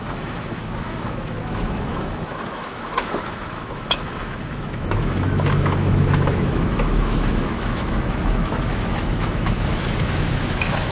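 Vehicle engine and road noise heard from inside the cab while driving slowly, with a low engine hum that grows louder about four and a half seconds in. A few light clicks sound over it.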